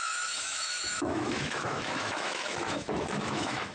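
Power saw running free with a steady whine, then cutting into the wooden floor about a second in, a rough, steady cutting noise with brief dips.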